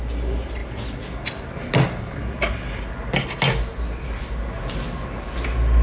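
Hard parts being handled and set down on a work table: a few sharp clacks and knocks, the loudest about two seconds in and two more close together about a second and a half later, over a low rumble.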